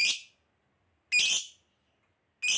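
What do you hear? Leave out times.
Masked lovebird calling.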